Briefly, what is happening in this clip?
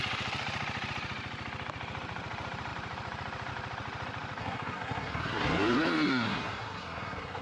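2020 KTM 390 Duke's single-cylinder engine idling.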